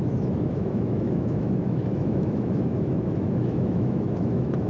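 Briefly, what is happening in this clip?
Steady cabin noise of an Embraer E190 in its climb: the two GE CF34-10E turbofans and the airflow over the fuselage, an even, low rumble.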